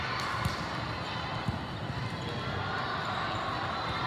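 Din of a large hall full of volleyball courts: a steady murmur of voices with scattered thumps of volleyballs being hit and bouncing on the floor, the sharpest one a little under two seconds in.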